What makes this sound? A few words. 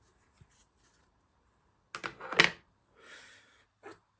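plastic container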